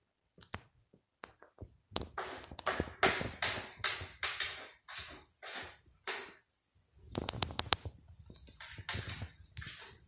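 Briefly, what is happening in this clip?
A cat scratching litter in a plastic litter box to cover its urine.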